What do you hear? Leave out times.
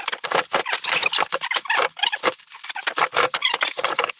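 Split firewood being stacked by hand: a steady run of small wooden knocks and clatters as pieces are set onto the pile.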